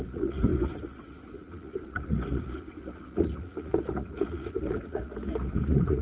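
Wind and water noise on a small boat at sea: an uneven low rumble of wind buffeting the microphone and water lapping at the hull, with occasional light knocks.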